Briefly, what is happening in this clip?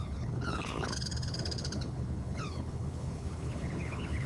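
Outdoor ambience of many short, high chirping animal calls.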